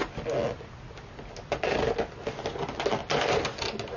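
Fingers picking at and peeling the tape and flap of a cardboard toy box: a run of irregular papery clicks and scratches, with louder scraping about two seconds in and again at three and a half seconds.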